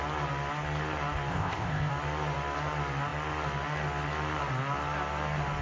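A small engine running steadily at a constant speed, its pitch wavering slightly.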